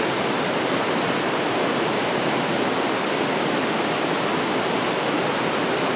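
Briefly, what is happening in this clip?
Small mountain waterfall and its snowmelt stream splashing over rocks: a steady, even rush of falling and running water.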